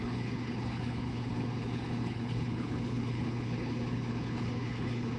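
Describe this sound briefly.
Diesel engine of a Caterpillar CB-634C tandem drum roller running at a steady speed as the roller drives over packed dirt, growing somewhat louder as it comes closer.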